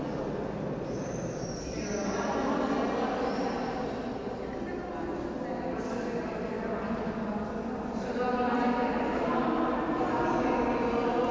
Soundscapes > Indoors
AMB INT walla Iglesia Castillo Peniscola 2506071
Interior ambience inside one of the Peñíscola's Castle rooms, with visitors talking in the distance, inside a really reverberant space. You can hear the outside birds (the door was open). Recorded using the Sony PCM M10 internal mics (no fur). High gain mode. Gain wheel around 3 or 4.